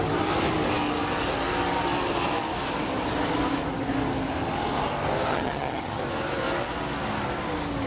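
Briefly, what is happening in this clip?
Several sprint car engines racing around an oval track, a loud continuous engine note whose pitch keeps rising and falling as the cars accelerate down the straights and lift for the turns.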